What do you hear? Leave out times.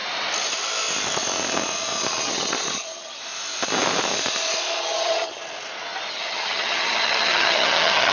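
AEG SMT-355 14-inch abrasive cut-off saw, its wheel grinding through metal.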